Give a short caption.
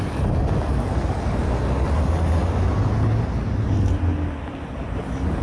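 After a moment of silence, wind buffets the microphone in a steady low rumble, mixed with traffic going by on a wet street.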